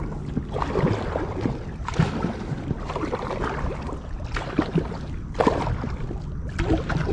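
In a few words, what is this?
boat paddle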